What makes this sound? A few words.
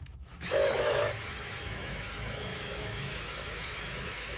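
drill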